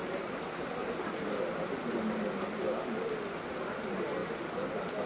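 Heavy rain falling steadily on paving, lawn and trees, a dense, even hiss with no pauses.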